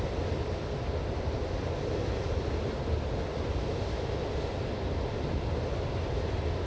binaural recording made while riding the train from Venice to Udine.
Italy